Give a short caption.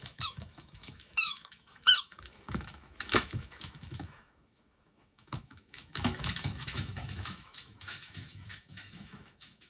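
A Jack Russell Terrier puppy's feet pattering and clicking on a wooden floor in several runs as it dashes back and forth during fetch, with a few short, high squeaks.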